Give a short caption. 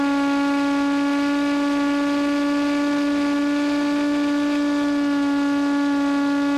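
Electric motor and propeller of a Nitroplanes Easy Hawk RC plane, heard through its onboard microphone, running with a steady whine.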